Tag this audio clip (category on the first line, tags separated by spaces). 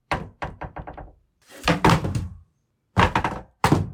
Sound effects > Other
disaster fall attic flooring shatter tragedy tragic pull mayhem throw wedge chaos catastrophe disorder crash clutter wood stock bazaar devastation loads furniture muddle havoc roll mess cargo jumble wreakage shipwreck